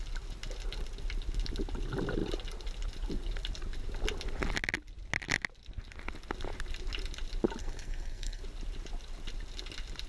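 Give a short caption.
Underwater sound picked up by a GoPro in its waterproof housing.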